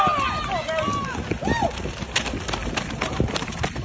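Spectators shouting and cheering during the race, then, about halfway through, a quick run of sharp footfalls as sprinters in spiked shoes pass close by on the track.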